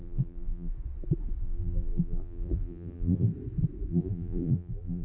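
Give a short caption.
Underwater sound in a pond, picked up by a submerged camera: a muffled low rumble with irregular soft knocks and thuds from water movement and handling.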